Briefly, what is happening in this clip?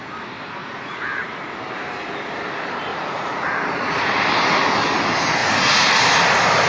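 Twin-engine jet airliner on landing approach passing low overhead.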